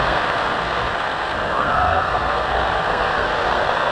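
Theatre audience laughing and applauding after a punchline, a steady even wash of crowd noise, with a faint whistle-like tone about halfway through.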